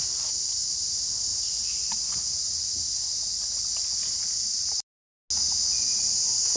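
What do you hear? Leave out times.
Dense insect chorus: a steady high-pitched drone.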